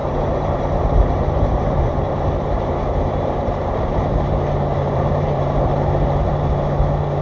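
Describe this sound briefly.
Steady drone of a vehicle travelling at highway speed: road noise under a low engine hum whose pitch shifts slightly a few times.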